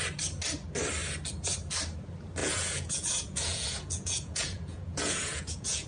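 A child making DJ noises with his mouth: quick, irregular hissing bursts, several a second.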